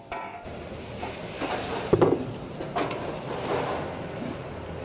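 Wok cooking: a steady roar, like a gas wok burner, rises sharply under a second in and holds, with the metal ladle clanking against the wok about two and three seconds in.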